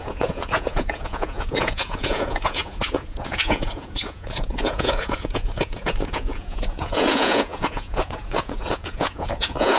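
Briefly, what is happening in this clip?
Close-miked eating: noodles slurped from a bowl of noodle soup in several short, noisy bursts, with chewing and mouth sounds in between.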